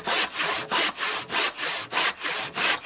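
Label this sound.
hand saw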